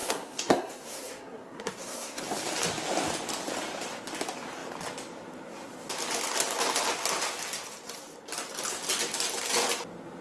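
Stiff paper cone lined with baking parchment being unrolled and peeled off cream puffs: paper rustling and crinkling in several bursts, stopping abruptly about nine and a half seconds in.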